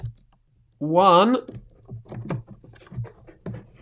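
Small combination lock's number dials clicking as they are turned to the last digit of the code, a run of light, uneven clicks.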